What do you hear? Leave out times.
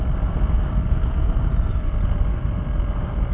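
Wind rushing over the onboard camera microphone of an electric RC plane in flight, with the motor and propeller whine gliding slowly down in pitch.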